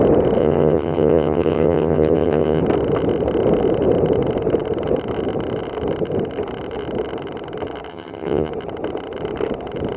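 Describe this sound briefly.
Steady noise of a bicycle ride on city pavement picked up by a bike-mounted camera: wind and tyre noise that swells and eases, with a couple of faint clicks.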